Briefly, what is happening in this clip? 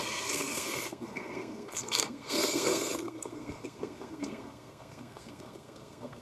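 Slurping soup from a porcelain spoon.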